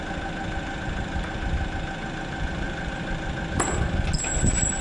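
Forklift engine running steadily as it lifts a radiator hung on chains. About three and a half seconds in there is a sharp metallic clank with a brief high ring, then a few knocks.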